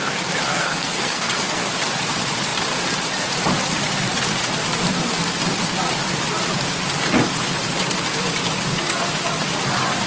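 Rain falling steadily during a thunderstorm, a continuous hiss with a few sharp taps, the loudest about three-quarters of the way through.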